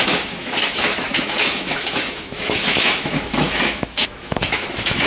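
Wrapping paper rustling and crinkling as hands handle it, in short irregular crackles.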